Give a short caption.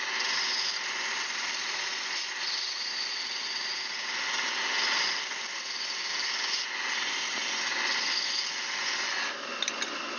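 Hand-held turning tool cutting a large wooden workpiece spinning on a lathe.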